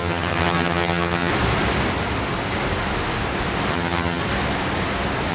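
Steady rushing of water pouring over a spillway into the river.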